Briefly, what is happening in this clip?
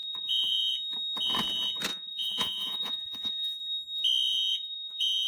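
FCI FC-2224 fire alarm system in alarm after a Simplex 4250 pull station is pulled.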